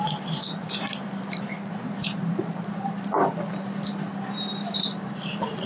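Fingers wiping and scraping the last food from brass eating plates, giving short wet squishing and scraping sounds, with a sharp click a little over three seconds in. A faint steady hum runs underneath.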